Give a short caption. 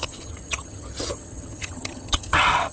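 Close-up eating sounds of roasted duck picked apart by hand and chewed: scattered sharp smacks and clicks, with a few short crunching bursts. Under them runs a steady high-pitched drone of insects.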